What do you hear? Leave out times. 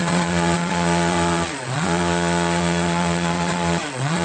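Two-stroke petrol chainsaw with a 55 cm bar being revved.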